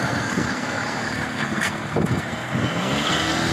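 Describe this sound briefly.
Mercedes-Benz W210 E 300 TD estate's straight-six diesel engine held at high revs while the car drifts on wet pavement.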